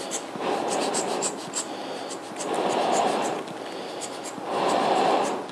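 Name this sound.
air blower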